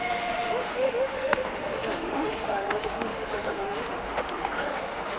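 Street ambience of several indistinct voices talking at once, with scattered short sharp clicks and knocks.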